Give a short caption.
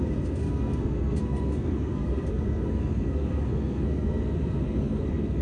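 Cabin noise of an Airbus A320neo with CFM LEAP-1A engines in flight: a loud, steady rumble of engine and airflow noise, with a thin steady whine that wavers slightly in pitch.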